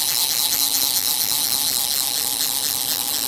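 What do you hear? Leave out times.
Steady hiss of flowing river water, with a faint, quick, even ticking running under it.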